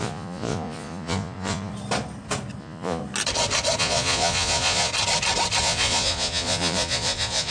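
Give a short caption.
Hacksaw cutting through a thin white sheet clamped in a bench vise, in rapid, even back-and-forth strokes.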